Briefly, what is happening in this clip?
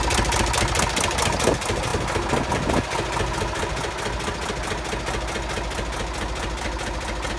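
Deutz A65 tractor's air-cooled diesel engine running steadily, with an even firing beat.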